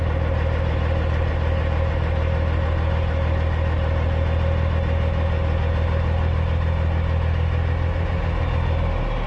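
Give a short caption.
Caterpillar C15 diesel engine of a Peterbilt 379 semi running steadily near idle.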